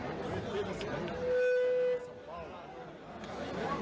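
A few sharp clicks of pool balls about a second in. Then a single steady horn-like tone is held for under a second and cuts off suddenly; it is the loudest sound, over crowd chatter.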